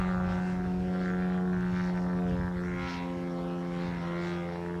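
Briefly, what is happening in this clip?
Small aerobatic propeller plane's engine and propeller droning overhead.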